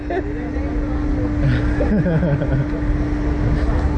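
Steady mechanical hum over a low rumble from the slingshot ride's machinery. Short nervous vocal sounds come from the riders at the start and again about two seconds in.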